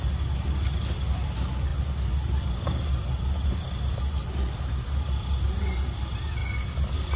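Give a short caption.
Insects buzzing steadily at one high pitch over a low rumble.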